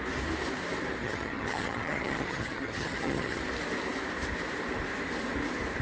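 Plastic bubble wrap rustling and crinkling as it is handled, with one sharper crackle about one and a half seconds in, over a steady background hiss.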